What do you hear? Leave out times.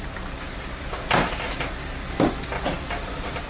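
Plastic Nesco dehydrator trays knocking as a tray loaded with corn kernels is stacked onto the others.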